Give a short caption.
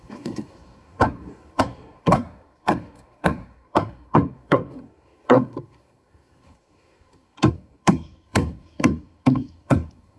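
Hammer driving nails into a new wooden step tread.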